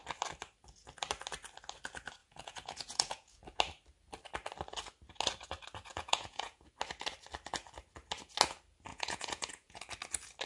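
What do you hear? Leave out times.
A small spatula scraping and crumbling pressed eyeshadow out of the pans of a makeup palette: rapid, irregular scratchy crunching strokes.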